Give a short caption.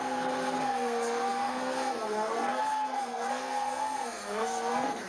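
Toyota AE86's engine heard from inside the cabin, held at high revs and rising and falling with the throttle while drifting on a wet track.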